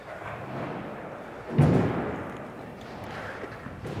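BMX bike on a skatepark ramp: a single thud a little under two seconds in as the bike comes back down the ramp, dying away over about a second, with the low rumble of the tyres rolling backwards across the floor.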